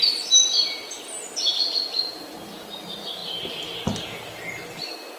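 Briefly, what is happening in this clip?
Birds calling.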